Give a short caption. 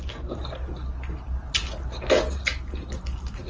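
Close-up wet eating sounds of rice and curry eaten by hand: fingers squishing and mixing rice with curry on the plate, and chewing.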